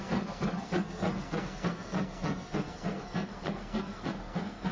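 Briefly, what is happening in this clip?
Steam locomotive working a passenger train past.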